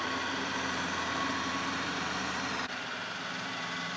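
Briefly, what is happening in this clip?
Farm tractor's diesel engine running steadily under load while pulling a rotary tiller through soil.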